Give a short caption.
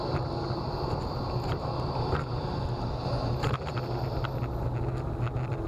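Ride noise of a Solowheel self-balancing electric unicycle rolling along city pavement.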